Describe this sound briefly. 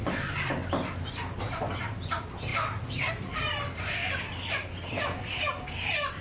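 Chickens clucking and squawking in a chicken shop, many short calls one after another, with voices and frequent short knocks alongside.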